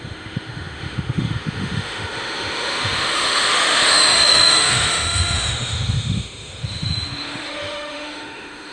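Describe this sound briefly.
Electric RC helicopter (Outrage Fusion 50 on a Scorpion 4025-630kv motor, head speed governed at 1953 rpm) flying.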